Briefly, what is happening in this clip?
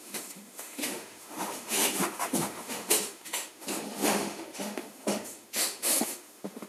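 Flower stems and leaves rustling, crackling and knocking as they are handled and pushed into a floral arrangement, in irregular bursts of handling noise.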